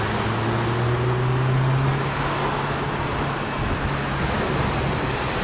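Wind rushing over a cyclist's camera microphone with road traffic, and the low hum of a car engine close alongside, loudest about one to two seconds in.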